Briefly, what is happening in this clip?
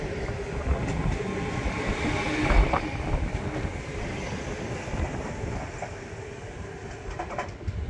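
Passenger train moving slowly through a station.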